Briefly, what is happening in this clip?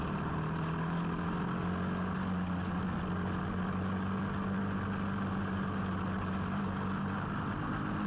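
Dirt-track racing go-kart's engine running hard, heard close from on board the kart, its pitch rising and falling slightly through the corners over a steady rush of noise.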